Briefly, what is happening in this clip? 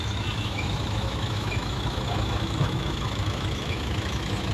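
Idling trucks and road traffic: a steady low engine rumble.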